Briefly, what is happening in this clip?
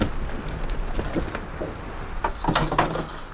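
Old rusted stovepipe being worked loose by hand: irregular scrapes, creaks and knocks of metal pipe, louder in a cluster late on.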